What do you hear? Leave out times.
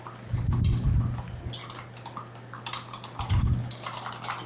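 Scattered clicks and rustles of computer keyboards being typed on, over a steady low hum.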